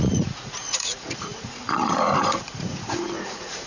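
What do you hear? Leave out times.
Lions growling over a buffalo carcass while they feed.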